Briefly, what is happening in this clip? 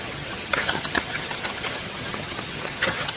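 Scattered sharp clicks and taps of small bamboo and wooden pieces being handled and fitted together by hand, over a steady hiss of forest ambience. Faint short high chirps recur now and then.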